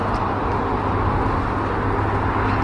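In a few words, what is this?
background noise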